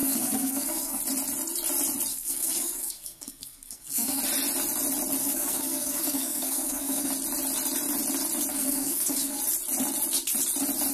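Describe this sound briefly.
Tap water running in a thin stream into a ceramic washbasin.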